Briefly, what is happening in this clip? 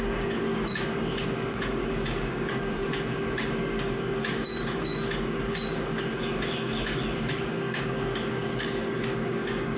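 Office copier's steady idling hum, with short high key beeps at irregular intervals and light taps as its touchscreen is pressed.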